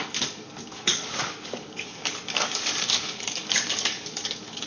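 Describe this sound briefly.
Plastic MRE flameless-ration-heater bag crinkling and rustling as it is worked down into its cardboard carton: a run of irregular small crackles and clicks.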